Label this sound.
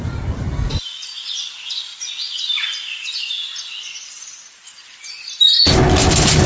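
bird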